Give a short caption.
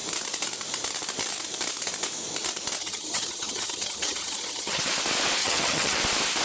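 Ground fountain firework spraying sparks.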